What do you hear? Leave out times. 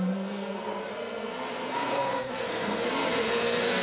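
Rally cars at full speed, one after another. Their engines rise and fall in pitch again and again as the drivers accelerate, lift and change gear, with tyre noise on the loose surface.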